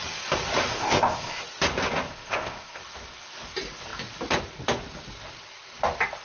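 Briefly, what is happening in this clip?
Wooden spoon stirring and scraping bok choy and broccoli in a metal pan, with irregular clicks and taps against the pan.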